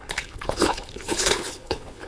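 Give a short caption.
Close-miked eating of sticky braised pork: wet smacking, sucking and chewing as the meat is bitten and gnawed, in a steady run of short, sharp mouth clicks and squelches.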